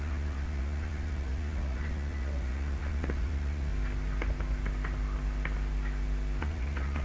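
Steady electrical mains hum, with a few faint computer keyboard key clicks scattered through the second half as code is typed.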